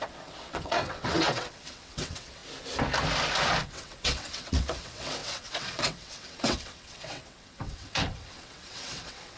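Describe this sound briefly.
Scattered knocks, clunks and rustling as a portable gas grill is unpacked from its plastic carrying case and set up on a wooden table.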